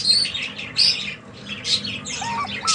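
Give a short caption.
Small cage birds chirping: many short, high-pitched tweets overlapping in quick succession.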